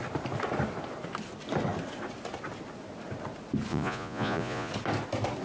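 Dogs' claws clicking and paws scuffling on a wooden floor and rug as a Parson Russell terrier puppy and an older dog play, a run of irregular taps and knocks.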